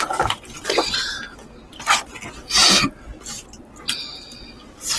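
Eating sounds: chewing, with a spoon and chopsticks clicking against disposable food containers, and one louder short burst of noise about three seconds in.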